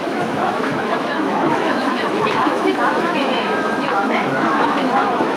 Seoul Express Bus Terminal, Underground Shopping Arcade, Bicycle Horn
서울고속버스터미널 지하상가, 낮시간, 자전거 빵빵
9 September 2019, ~13:00